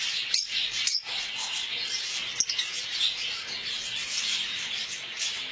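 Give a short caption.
A colony of lovebirds chattering in a dense, unbroken stream of high chirps, with a few sharp clicks among them.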